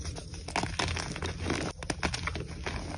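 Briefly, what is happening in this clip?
Blocks of dyed gym chalk crushed and crumbled by hand: a continuous run of dry, crisp crunches and crackles, irregular and sharp, as the blocks snap and break down into powder.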